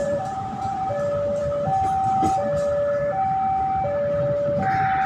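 Railway level-crossing alarm sounding its alternating two-tone warning, a high note and a low note of about three-quarters of a second each, over the rumble of a passenger train passing through the crossing. It fades out near the end.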